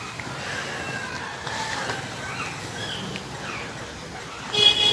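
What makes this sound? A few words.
bird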